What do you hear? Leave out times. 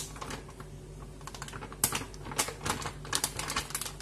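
Green plastic measuring cup scooping flour and knocking against a stainless steel mixing bowl: a string of irregular light clicks and taps, coming in clusters.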